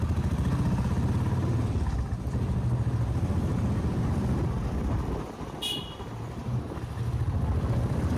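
Loud low rumble of riding on a motorcycle or scooter: the engine and wind buffeting the microphone as it moves. A short high-pitched horn toot sounds about five and a half seconds in.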